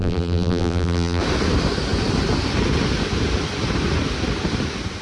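ALn 663 diesel railcar running at speed, heard from inside: a steady low rumble with rushing wind, and a hiss that swells about a second in and eases off near the end.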